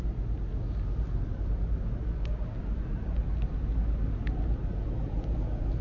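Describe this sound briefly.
Steady low outdoor rumble.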